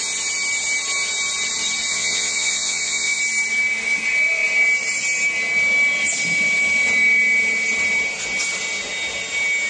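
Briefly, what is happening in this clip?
CNC busbar processing machine running: a steady high whine under general machine noise, with several sharp knocks spread through.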